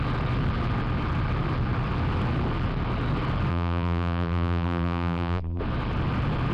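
Loud, steady rumbling noise with no speech, dropping away briefly about five seconds in.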